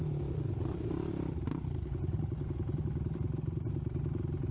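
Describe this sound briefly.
Honda CRF250X single-cylinder four-stroke dirt bike engine running at a fairly steady pitch under the rider.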